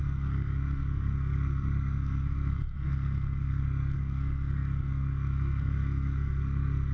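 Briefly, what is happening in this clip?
2004 Aprilia Futura's 1000 cc V-twin engine running steadily at cruising speed, heard close from the tank.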